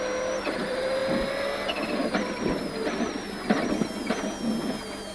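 Rally car engine heard from inside the cabin, revving up hard with several sudden drops in pitch at gear changes and a few sharp clicks. The revs fall near the end as the car slows.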